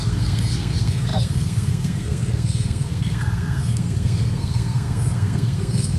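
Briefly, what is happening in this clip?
A steady low hum, like a motor or engine running.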